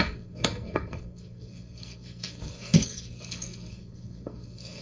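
Light metallic clicks and clunks, several in the first second and a louder knock about three seconds in, as a Mercury 4-inch nut tool is seated on the bearing carrier retaining nut in an outboard lower unit gear housing and turned to tighten it.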